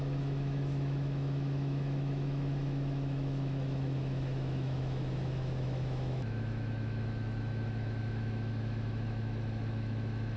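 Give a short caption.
Turbocharged Rotax 915 four-cylinder engine and pusher propeller of a Niki Kallithea gyrocopter, heard from inside the cabin, running at a steady high power setting during the take-off roll.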